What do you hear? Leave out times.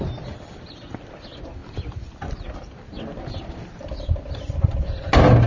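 Scattered light knocks and clicks.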